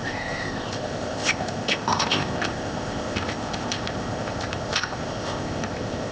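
Sharp metallic clicks and rattles of a wire-panel gate and its sliding barrel-bolt latch being handled, in a quick cluster from about one and a half seconds in, over steady background noise. A short high squeak sounds about half a second in.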